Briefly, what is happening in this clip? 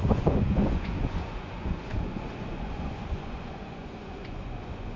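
An electric train passing on nearby tracks.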